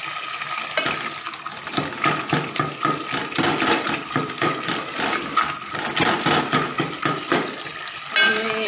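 A spoon stirring and mashing cooked spinach in an aluminium pot on the stove, scraping and knocking against the pot about two to three times a second from about one and a half seconds in, over simmering liquid.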